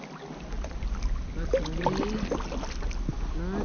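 Kayak paddle dipping and dripping on calm lake water, light splashes and drips, under a low rumble of wind on the microphone that sets in about half a second in. A faint voice is heard in the middle and near the end.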